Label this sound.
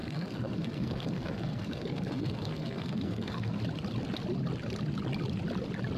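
liquid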